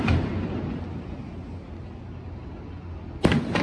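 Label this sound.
fireworks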